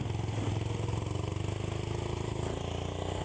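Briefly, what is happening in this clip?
Racing lawn tractor's small gas engine running hard at high revs.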